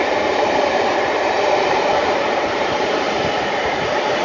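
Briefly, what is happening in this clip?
Steam locomotive Scots Guardsman, an LMS Royal Scot class 4-6-0, passing through the station with its train.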